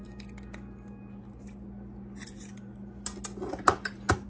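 Eggs being cracked into cake mix: a few sharp taps and clicks of eggshell against a stainless steel mixer bowl, bunched about three seconds in, the loudest two near the end, over a steady low hum.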